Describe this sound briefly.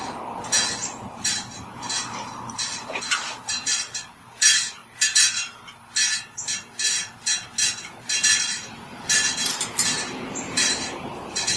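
Hand tools clicking and clinking against a bicycle's rear brake-arm clamp as it is unscrewed and taken off: many small, sharp metallic clicks in irregular runs.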